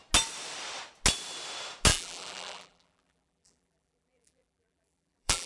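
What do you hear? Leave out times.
Revolver fire.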